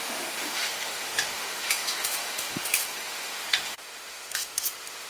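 Forks and spoons clicking lightly against plates and bowls during a meal, scattered single ticks over a steady hiss. The hiss drops away suddenly about three and a half seconds in.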